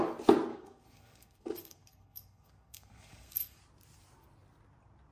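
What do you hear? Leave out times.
Small steel bolts and spacers of a motorcycle docking hardware kit being handled.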